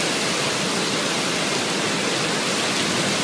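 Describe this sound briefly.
Heavy rain pouring steadily in a storm, a continuous even hiss.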